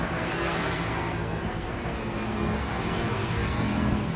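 A motor vehicle's engine droning, growing louder about two and a half to three and a half seconds in and then fading, over a steady background noise.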